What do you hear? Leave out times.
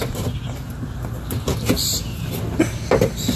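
Light clicks, taps and rustles of the plastic bumper cover, wheel-well liner and bumper bracket being handled by hand.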